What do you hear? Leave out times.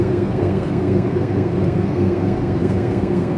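A steady machine hum at two fixed pitches, like a kitchen appliance or fan running.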